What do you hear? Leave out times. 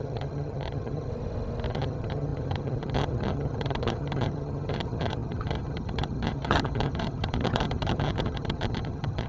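Car driving over a rough, unpaved road surface, heard from inside the cabin: a steady low rumble of engine and tyres, with frequent small clicks and knocks from the broken surface.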